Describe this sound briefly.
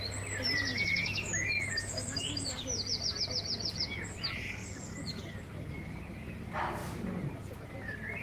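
Birds singing: several overlapping chirps and rapid high trills, repeating in bouts.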